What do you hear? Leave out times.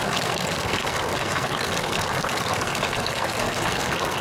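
Aquarium water trickling and splashing steadily as it circulates, with small scattered pops.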